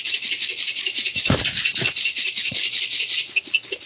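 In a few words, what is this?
coffee beans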